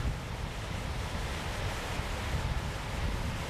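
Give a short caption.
Ocean surf breaking and washing on the shore in a steady rush, with wind buffeting the microphone in an uneven low rumble.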